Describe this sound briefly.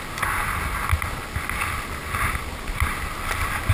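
Skis sliding over snow, an uneven hissing scrape that swells and fades with the turns, with low wind rumble on the microphone and occasional sharp clicks.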